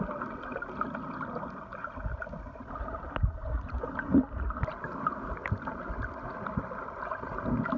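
Muffled underwater sound picked up by a camera submerged while snorkeling: gurgling and bubbling over a steady hum, with scattered knocks and a low thump about halfway through.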